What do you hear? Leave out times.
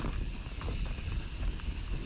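Mountain bike being ridden along a forest trail: tyres on dirt and the frame and parts rattling over rough ground, with wind rumbling on the microphone.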